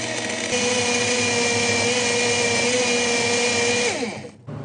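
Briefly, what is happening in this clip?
Countertop blender switched on with a click, its motor spinning up and running steadily as it blends strawberries and milk into a smoothie.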